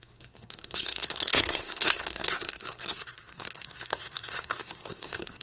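Foil wrapper of a Panini Prizm trading-card pack crinkling and being torn open by hand, a dense crackle starting about a second in and stopping just before the end.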